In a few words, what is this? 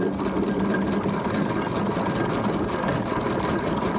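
traction engine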